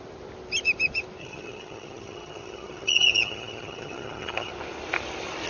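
Bicycle bell rung twice, each time a quick run of about four dings about two seconds apart. Then faint tyre noise on the dirt path as the bike rolls past.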